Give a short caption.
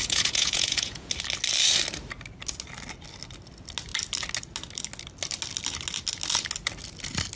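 Snap-off utility knife blade cutting through a grid-scored bar of dry soap, the small cubes crackling and crunching off in rapid clicks.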